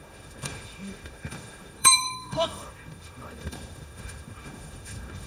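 Boxing ring bell struck to start round one: a sharp ding about two seconds in that rings briefly and cuts off, followed by a second, softer strike about half a second later.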